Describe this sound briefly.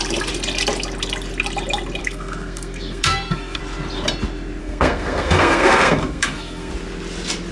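Water running from a tap into an aluminium pot as it is filled and washed.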